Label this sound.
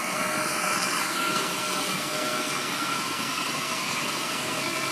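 snow groomer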